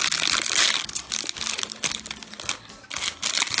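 Crinkly plastic wrapper of an L.O.L. Surprise pet pouch crinkling and crackling as fingers pull it open. Irregular crackles, busiest in the first second, thinning in the middle and picking up again near the end.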